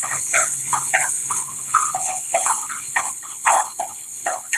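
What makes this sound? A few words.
chopsticks in pan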